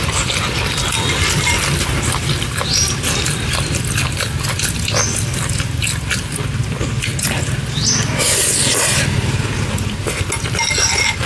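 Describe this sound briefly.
Close-miked eating: chewing and lip-smacking on chicken on the bone.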